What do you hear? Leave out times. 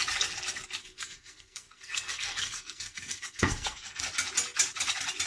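Wire whisk beating a thin slurry of flour, cornstarch and water in a glass bowl: a rapid, steady clicking of the wires against the glass, mixed so that no lumps form.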